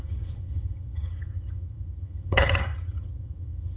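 Two short, hard knocks of a trading-card box and its lid being handled on a tabletop, one at the very start and one about two and a half seconds in, over a steady low hum.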